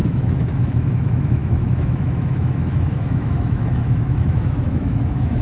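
Steady low rumble of a car's engine and tyres on the freeway, heard from inside the moving car's cabin.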